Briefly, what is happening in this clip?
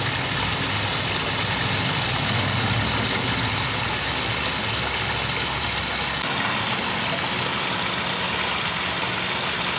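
Pond waterfall splashing steadily as water spills over stone ledges into a koi pond, with a low rumble underneath.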